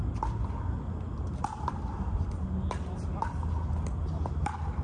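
A pickleball rally: sharp hollow pops of paddles striking the plastic ball and the ball bouncing on the court, about eight in all at irregular intervals of half a second to a second, over a steady low rumble.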